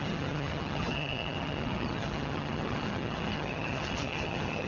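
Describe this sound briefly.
Steady city road traffic, cars and buses running over the bridge and riverside road.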